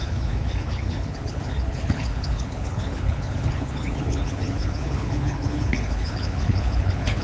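Wind buffeting the microphone in a steady low rumble ahead of a rainstorm, with a faint high pulsing sound above it. Near the end comes a louder knock, and the rumble then drops away.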